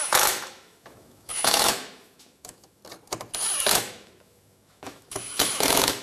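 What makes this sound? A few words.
impact driver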